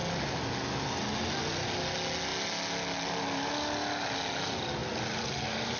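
Several demolition derby cars' engines revving hard at once in a dense, steady racket, their pitch rising and falling as the cars spin their wheels in the dirt.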